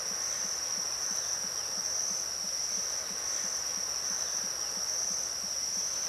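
Insect chorus: one continuous, steady high trill. Underneath it, a soft low pulse repeats about three to four times a second.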